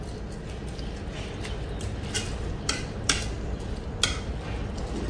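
Black plastic spatula mixing cooked rice in a rice cooker's non-stick inner pot: soft scraping and scuffing through the rice, with four sharp clicks from about two seconds in as the spatula knocks the pot.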